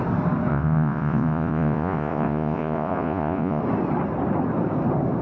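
Steady rushing jet noise from a formation of BAE Hawk T1 trainers flying overhead, each powered by a single Adour turbofan.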